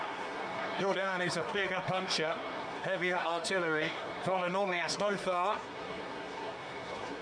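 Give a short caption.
Men talking, heard as broadcast boxing commentary over a steady arena crowd noise, with a scatter of short sharp slaps and thuds through it.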